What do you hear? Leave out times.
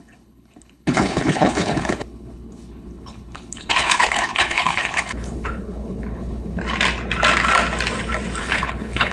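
Clicking and clattering of cups and containers being handled in a kitchen, in four short bursts, with soy milk being poured into a plastic cold cup of iced coffee.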